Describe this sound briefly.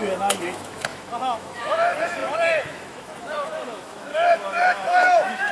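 Voices shouting and calling out during an amateur football match, no clear words.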